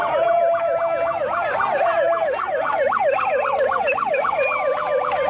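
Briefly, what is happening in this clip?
Handheld megaphone's built-in siren sounding continuously in a fast warbling yelp.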